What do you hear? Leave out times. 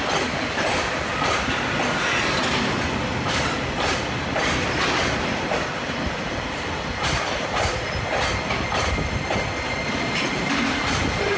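Freight train of oil tank wagons rolling past, wheels clacking rhythmically over rail joints under a steady rumble.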